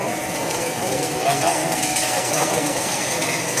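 Stick-welding arc on a steel pipe joint, crackling steadily and thickening about halfway through as the electrode burns.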